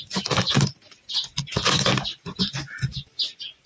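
A knife cutting through the crackling, deep-fried skin of lechon kawali (crispy pork belly): a fast, irregular run of crisp crunches, with a short pause about a second in. The crunching is the sign of well-crisped skin.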